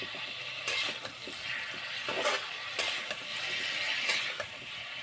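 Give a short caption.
Vegetables (cauliflower, tomato, potato and kohlrabi) frying in a metal kadai with a steady sizzle.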